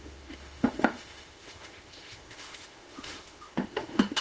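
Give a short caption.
Small metal parts clicking and clinking against each other and on a wooden workbench: an aluminium heatsink and loose metal-can power transistors being handled and set down.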